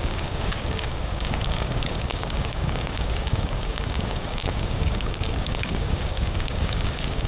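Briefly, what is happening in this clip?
Wood campfire crackling with scattered sharp pops.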